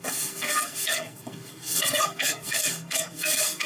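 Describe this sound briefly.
Finely chopped spinach being scraped off a wooden cutting board into a steel bowl of cut potatoes.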